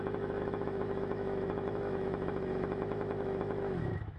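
Small two-stroke engine of a Goped GTR scooter idling steadily at one even pitch, then switched off a little after three and a half seconds in, its note dropping as it winds down. The engine runs on a 25:1 fuel mix, and the owner wonders whether it sounds too rich.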